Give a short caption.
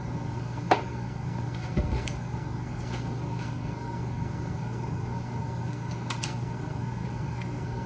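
Kitchen handling sounds over a steady low hum.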